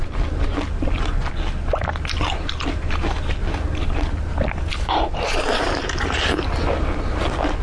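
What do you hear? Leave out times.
Teeth biting and crunching hard ice from a frozen block packed with red seeds: a run of sharp cracks.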